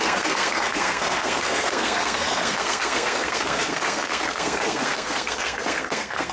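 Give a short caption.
Audience applauding: dense, steady clapping that starts abruptly after a moment of silence.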